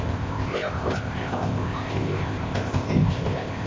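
Street traffic ambience: a steady low rumble of cars and electric scooters passing, with people talking nearby. Two short, very high-pitched squeals sound in the middle.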